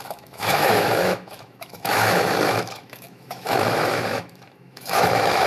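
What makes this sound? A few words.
hand blender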